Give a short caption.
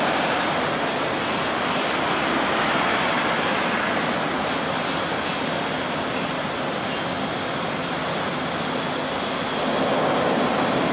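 Steady rumble of engines and road traffic, swelling a few times, with no distinct single event standing out.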